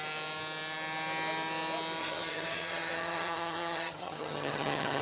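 Motorcycle engine running hard at steady revs on a dyno, a steady multi-toned whine. About three and a half seconds in, the note breaks off and turns rough and noisy, with a sharp burst near the end.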